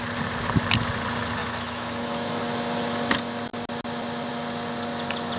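Steady engine and road hum inside a car driving on a dirt road, with a few faint clicks.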